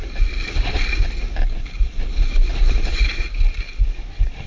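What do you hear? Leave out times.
Wind buffeting the microphone of an action camera carried by a skier going downhill, a constant fluttering rumble.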